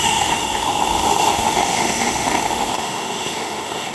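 Aerosol can of spray whipped cream hissing and sputtering as cream is pressed out into a bowl. The hiss weakens about three seconds in.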